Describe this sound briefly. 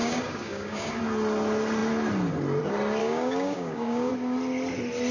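Nissan R34 Skyline drift car's engine revving up and down again and again, with tyres squealing as it slides through a drift.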